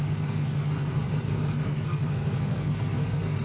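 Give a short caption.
Twin-turbocharged V8 race engine idling steadily.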